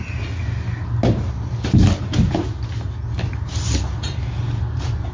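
Cardboard speaker box being opened by hand: a sharp click about a second in, then a thump about one and a half seconds in as the lid comes open, followed by lighter scrapes and rustles of the flaps and the foam sheet, over a steady low hum.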